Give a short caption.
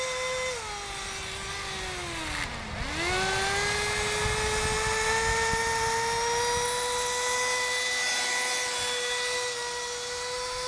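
Kyosho Nitro Blizzard RC snowcat's .11 nitro engine running, high-pitched.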